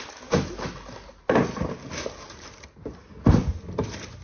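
Clear plastic packaging crinkling and rustling as dish-rack parts are unwrapped, with several sharp crackles and clinks as the pieces are handled.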